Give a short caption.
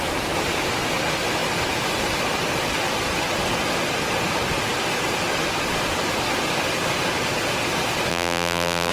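A waterfall's steady rush of water pouring over rock and splashing into a pool.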